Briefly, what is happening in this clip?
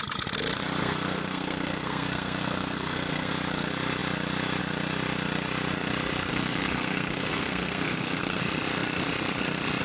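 Honda GC160 single-cylinder overhead-cam engine on a rototiller, starting on the first pull and running steadily at full throttle.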